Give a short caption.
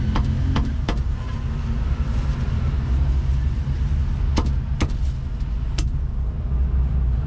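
A heavy cleaver chopping roast meat on a thick wooden chopping block, in sharp, irregular knocks. They sit over a steady low rumble.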